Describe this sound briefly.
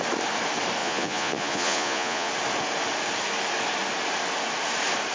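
Automatic train-washing machine spraying water and running its tall rotating brushes along the side of a passing train car.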